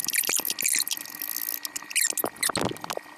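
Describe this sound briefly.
Hand wrench and ratchet work on a VW Super Beetle's front suspension nuts and bolts: short, irregular spurts of metallic clicking and squeaking.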